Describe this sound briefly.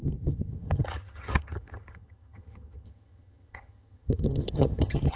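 Handling noise.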